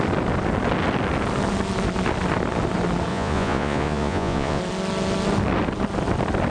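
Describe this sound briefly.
Quadcopter drone's motors and propellers buzzing steadily, heard from the drone's own camera, with wind rushing over the microphone.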